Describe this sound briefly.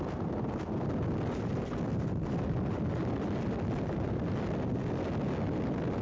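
Strong storm wind buffeting a camera microphone close to a tornado.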